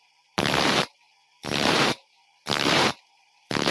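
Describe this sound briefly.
Bench grinder wheel grinding the teeth of a bandsaw blade one tooth at a time.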